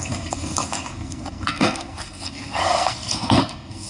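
Cardboard carton being opened by hand: scissors cutting the packing tape and the box flaps being pulled back, with two sharp knocks, about two seconds in and near the end, and a brief rustle of cardboard between them.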